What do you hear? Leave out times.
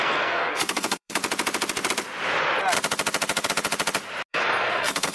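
M249 light machine guns firing long bursts of rapid automatic fire, in several stretches broken by abrupt cuts.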